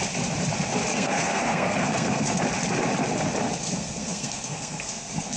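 Heavy rain pouring down. It comes in suddenly, is heaviest about one and a half seconds in and eases slightly near the end.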